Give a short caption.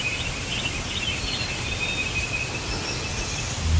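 Strutting wild turkey gobbler drumming.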